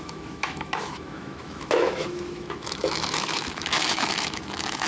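Plastic packaging being handled: clear plastic bag and bubble wrap crinkling as a bagged cable is pulled out of the box. A few sharp clicks and rustles come first, then a steady crinkling from about three seconds in.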